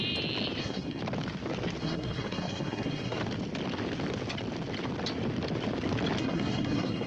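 A troop of horses galloping together: a dense, steady rumble of many hoofbeats that eases a little midway and swells again near the end.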